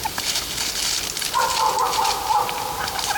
Soundscapes > Nature
Night-time Sounds
Sounds that can be heard are: tawny owl, red fox and dog, all in the distance. There are some sounds of an animal moving and making a squeaking sound that are closer. Though I am not certain, I think these may be a rabbit. There are many wild rabbits in the area. This was an unattended recording with the Zoom H1e and Earsight stereo pair of mics being left overnight in a hawthorn tree. The time is approximately 01:00 in the morning. Recorded in East Sussex, UK.
nature, owl, night, night-time, field-recording, nighttime, fox